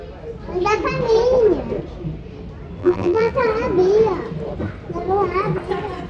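A young child talking in a high voice, in three short stretches with pauses between.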